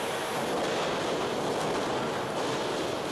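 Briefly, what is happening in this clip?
Steady din of a small wrestling crowd cheering and clapping, a dense rush of noise with no single voice standing out.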